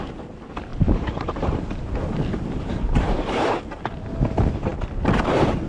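Skis hissing and scraping over packed, tracked-up snow in a run of turns, the scrape swelling every two seconds or so, over a low rumble of wind buffeting the microphone.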